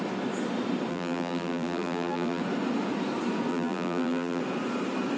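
Express passenger train running along the track, heard from inside the coach as a steady, even running noise.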